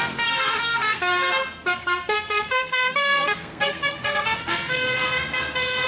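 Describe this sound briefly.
Basuri telolet multi-note air horn on a Bima Trans tour bus playing a tune, over the bus's engine.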